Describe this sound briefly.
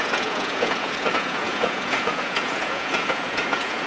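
Passenger coaches rolling slowly over railway points and crossings, their wheels clicking and clattering irregularly over the rail joints beneath a steady rumble.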